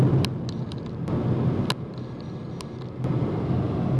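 Road noise inside a moving car: a steady low rumble of engine and tyres, with a few sharp clicks. The rumble eases about half a second in and comes back up after about three seconds.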